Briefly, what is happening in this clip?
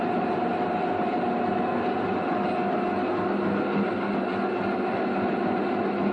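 Motor-driven coffee cherry pulping machine running steadily, a constant hum with a steady whine, as red coffee cherries are milled.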